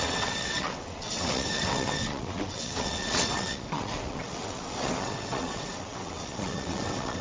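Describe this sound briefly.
Sawmill machinery running: conveyors and rollers clattering steadily.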